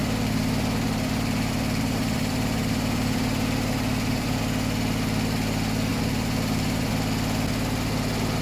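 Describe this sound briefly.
Circular sawmill running: the engine driving the large circular saw blade drones steadily.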